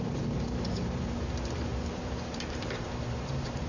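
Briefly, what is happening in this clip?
Small clicks, taps and paper rustles of hands working a clear piece wrapped in a paper strip into a metal lathe's three-jaw chuck. A few sharp taps are scattered through.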